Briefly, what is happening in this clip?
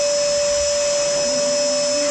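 A motor starting up and running steadily: a constant whine over a rushing hiss, with scattered knocks and handling sounds.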